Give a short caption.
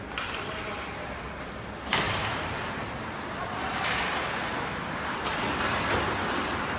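Ice hockey game heard from the stands of a rink: scattered sharp knocks of sticks, puck and boards.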